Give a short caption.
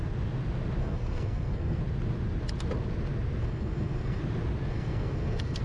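Wind buffeting the microphone and bicycle tyres rolling on asphalt at speed, a steady low rumble.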